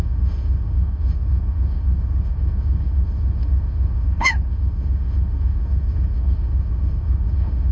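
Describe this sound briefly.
Puppies whimpering and yelping in short high-pitched cries.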